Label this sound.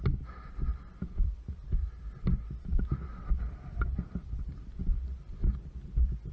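footsteps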